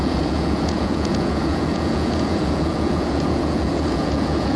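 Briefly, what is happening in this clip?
Steady low drone of a large container ship's engines as it passes close by, under a constant hiss of wind and water.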